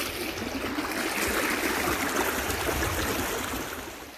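Shallow river water running over rocks, a steady rush that drops in level near the end.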